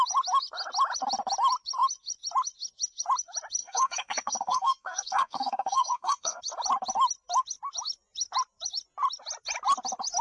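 White-breasted waterhen chicks calling for their mother: a fast string of high peeps, about eight a second, over repeated lower gurgling calls.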